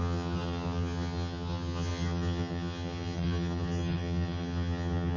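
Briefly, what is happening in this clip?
Freight train cars (boxcars, tank cars and covered hoppers) rolling past at a good pace: a steady rumble of steel wheels on rail.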